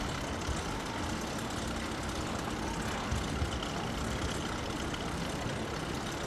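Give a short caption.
Steady street noise of a bicycle ride through a city.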